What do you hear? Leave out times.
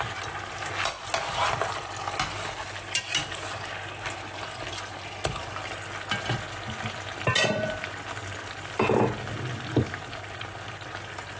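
Goat meat frying in tomato purée in an enamelled pot, a steady sizzle. A metal spoon stirs it.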